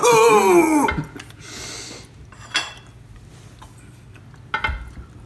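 A man's loud drawn-out cry with a wavering, falling pitch, lasting about a second, then quiet with a couple of faint clicks.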